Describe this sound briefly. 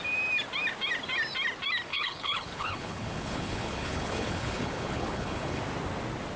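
Seashore ambience.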